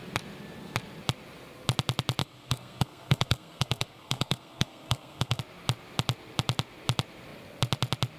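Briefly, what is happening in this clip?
Small loudspeakers with dried leaves and insects lying on their cones, pulsed by Morse-code signals.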